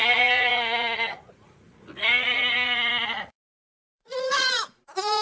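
Goats bleating: two long, wavering bleats, then after a short break two quick, higher-pitched bleats.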